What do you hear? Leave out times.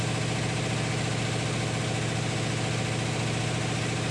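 Freshly rebuilt Mopar 318 V8 running steadily at a constant speed through straight pipes during its first-run break-in.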